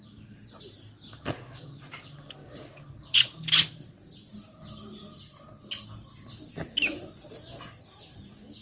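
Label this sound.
bird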